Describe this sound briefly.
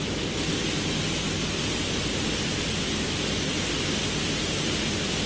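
A Sea Ray Sundancer cruiser running at speed: the steady drone of its MerCruiser 7.4 inboard engine under the loud rushing and churning of the wake water at the stern.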